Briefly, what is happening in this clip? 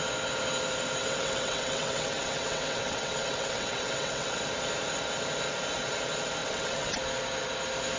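Small lathe running while a CBN insert turns a tungsten carbide shank.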